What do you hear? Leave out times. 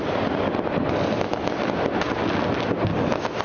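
Dense, continuous crackling and banging of many fireworks and firecrackers going off at once.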